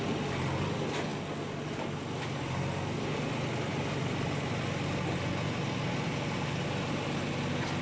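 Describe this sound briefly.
JCB backhoe loader diesel engines idling steadily.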